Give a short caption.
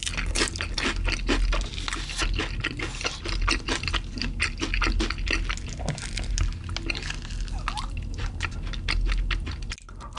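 Close-miked chewing of sauce-coated fried chicken: a dense run of crunching and wet mouth clicks.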